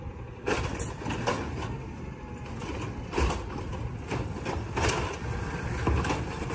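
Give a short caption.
Peterbilt 320 recycling truck with an Amrep automated side-loader: the engine and hydraulic arm run as the arm grabs, lifts and dumps recycling carts, with repeated bangs of the carts and clatter of the recyclables falling into the hopper.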